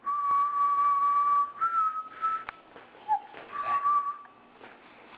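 A person whistling: a long held note, then one a step higher, a few short notes, and one more held note that stops about four and a half seconds in.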